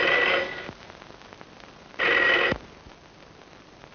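Black rotary-dial desk telephone's bell ringing: one ring ends about a second in, and a second, shorter ring follows about two seconds in.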